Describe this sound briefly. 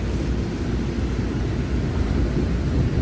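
Interior running noise of a Taiwan Railways EMU900 electric multiple unit in motion.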